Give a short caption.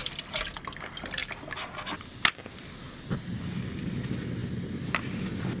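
Pot of doenjang stew heating over a camp flame.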